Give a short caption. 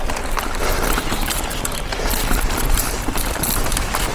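Mountain bike rolling along.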